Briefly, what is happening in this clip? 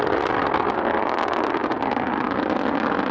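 Roar of a Soyuz-FG rocket's engines climbing away after liftoff.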